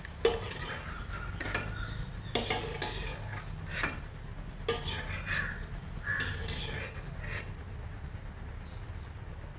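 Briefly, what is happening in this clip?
Slotted spoon scraping and clinking irregularly against a ghee-coated kadai while scooping out fried raisins and tipping them into a small glass bowl.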